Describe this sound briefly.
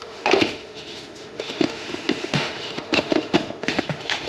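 Scattered plastic clicks and knocks from a drink-powder tub and a shaker bottle's flip cap being handled and snapped shut.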